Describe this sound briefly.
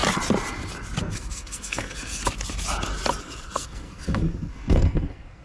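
Tools and containers being handled and put back in van storage racking: a string of small clicks and knocks.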